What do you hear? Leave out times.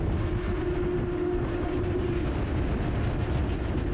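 Steady rush of wind and road noise from a bus moving at highway speed, heard at an open window, with wind buffeting the microphone.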